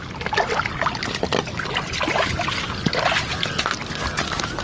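Water splashing and dripping as a hooked eel thrashes at the surface and is hauled out on a hand line, with scattered short clicks and knocks; one sharper knock comes a little under four seconds in.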